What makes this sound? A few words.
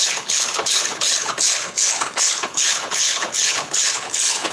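ratchet wrench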